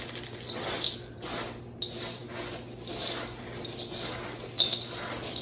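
Wooden spoon stirring a thick mix of shredded hash browns, sour cream and cheese in a stainless steel mixing bowl: repeated squishing, scraping strokes, with a sharper click near the end.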